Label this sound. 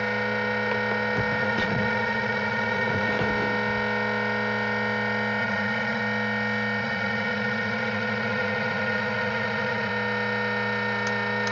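stepper motor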